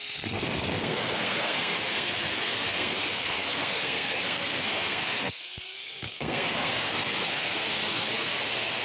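Electric angle grinder with an abrasive cut-off disc cutting through slotted steel angle iron, a loud continuous grinding. About five seconds in, the disc comes off the cut briefly and the motor's whine rises as it speeds up, then it bites into the steel again before the sound cuts off abruptly.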